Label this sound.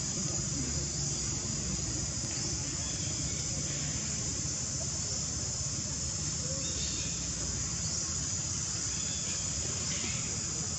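insects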